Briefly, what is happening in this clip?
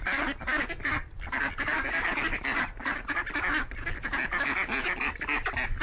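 A flock of domestic ducks quacking without pause, many rapid short calls overlapping.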